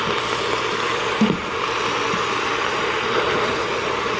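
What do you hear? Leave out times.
A silicone spatula stirring sliced raw potatoes and ground beef in a stainless steel pressure-cooker pot: slices shifting and scraping, with occasional sharp knocks of the spatula against the pot, over a steady background noise.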